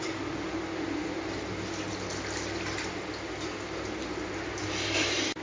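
Chana dal laddoos deep-frying in hot oil in a karahi: a steady sizzle with a fine crackle. It swells louder just before it stops abruptly near the end.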